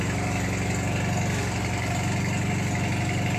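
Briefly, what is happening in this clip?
HT20 garden tractor engine running steadily on its first cold start after long storage.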